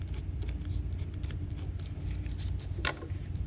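Pencil writing letters on black construction paper: a run of short scratching strokes, then a single click about two and a half seconds in.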